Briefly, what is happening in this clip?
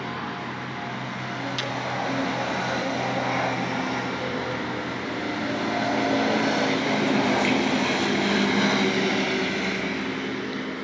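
Side-by-side UTVs driving past one after another, a continuous engine drone that swells and fades several times as each machine goes by.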